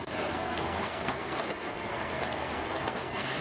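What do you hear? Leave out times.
Railway ballast tamping machine at work: a steady loud mechanical din with dense clattering of stone as its vibrating tamping tines are driven into the ballast under the sleepers.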